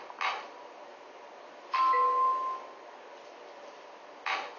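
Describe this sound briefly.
Crunching bites and chews of packed cornstarch.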